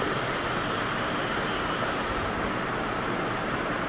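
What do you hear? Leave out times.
Steady mechanical drone of running machinery, an even hum and hiss that does not change.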